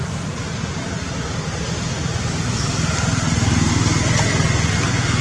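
A motor vehicle engine running nearby, a steady low rumble that grows louder about three and a half seconds in, as if drawing closer.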